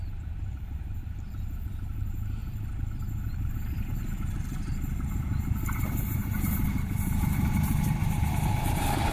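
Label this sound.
train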